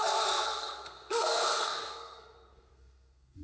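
A metal percussion instrument struck twice, a little over a second apart. Each stroke gives a bright crash that dips briefly in pitch and rings out, fading over about a second and a half. A low sustained tone enters near the end.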